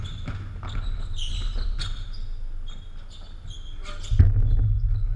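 Basketball game on a hardwood gym floor: a ball bouncing and short high sneaker squeaks, over a steady low rumble. There is a heavy low thump about four seconds in.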